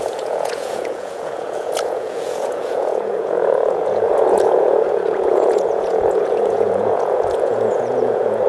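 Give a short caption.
A dense chorus of many frogs calling together at a spring breeding site, a continuous low grunting din.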